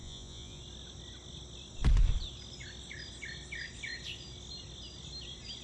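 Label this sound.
birds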